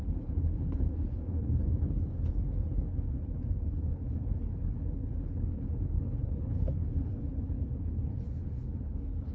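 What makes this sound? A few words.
car interior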